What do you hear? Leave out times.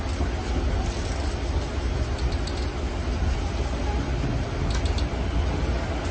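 Electric commuter train running at speed, heard from the driver's cab: a steady low rumble of wheels on rail and motors, with a few faint ticks.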